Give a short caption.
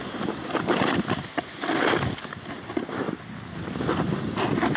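Snowboard sliding over snow, its edge scraping in swells that rise and fall with each turn, mixed with wind rushing over the phone's microphone.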